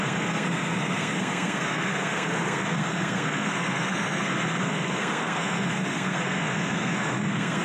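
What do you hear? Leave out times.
Steady, loud roar of storm wind and driving rain, unbroken throughout.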